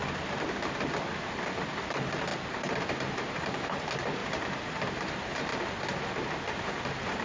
Heavy Rain
A recording of a heavy tain at night in Tyumen at 17.06.2022, 2:03 AM
Ypu can also hear water drops.
Drops, Nature, Rain, Splash, Water, Window